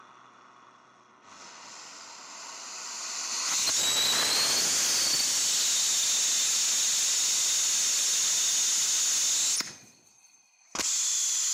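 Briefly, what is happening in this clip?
Homemade ethanol and gaseous-oxygen rocket engine on a test stand.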